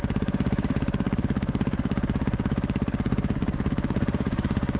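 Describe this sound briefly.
Honda CRF450RX's single-cylinder four-stroke dirt bike engine idling steadily.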